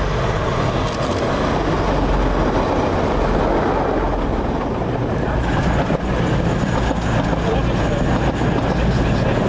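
Diesel multiple-unit passenger trains (a TransPennine Express Class 185 and a CrossCountry Voyager) passing close by: a steady rumble of engines and wheels on rails that grows louder about five and a half seconds in, with a run of faint clicks in the second half.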